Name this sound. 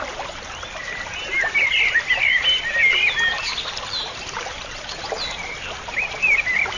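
bird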